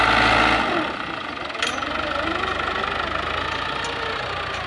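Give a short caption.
Fiat 640 tractor's four-cylinder diesel engine working under load as its front blade pushes sand.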